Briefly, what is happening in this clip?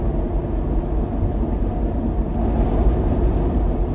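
Steady low road and engine noise of a car driving along a paved road.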